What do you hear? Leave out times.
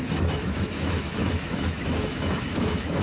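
Jaw crusher running and crushing rock: a continuous heavy rumble with dense crunching and cracking.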